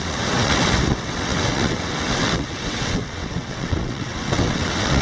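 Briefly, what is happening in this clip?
Large storm waves breaking and crashing against a concrete breakwater at high tide: a continuous roar of surf that swells and falls in repeated surges, with wind buffeting the microphone.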